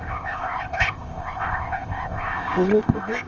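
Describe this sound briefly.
A flock of wild geese flying overhead, many birds honking and calling at once in a dense, overlapping chorus.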